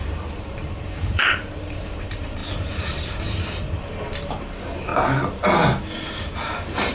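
Eating noises from pork leg eaten by hand: one sharp smack about a second in, then short noisy mouth sounds around four and a half to five and a half seconds in and again near the end.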